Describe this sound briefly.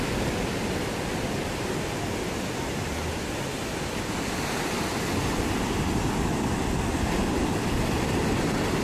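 Sea surf washing onto the beach, a steady rushing noise of breaking waves.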